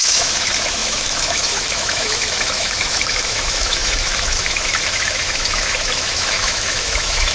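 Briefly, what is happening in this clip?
Running water of a small stream trickling and splashing steadily.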